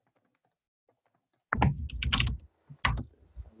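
Typing on a computer keyboard: faint scattered keystrokes, then a louder cluster of key clatter about two seconds in and another short burst about a second later.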